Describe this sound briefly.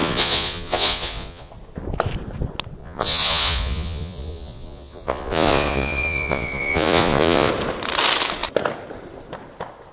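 New Year's fireworks going off: a series of loud bangs.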